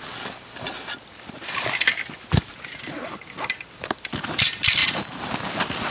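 Canvas rucksack being packed by hand: fabric rustling, straps pulled through and small clinks of buckles and fittings, with two sharp louder rustles about two-thirds of the way through.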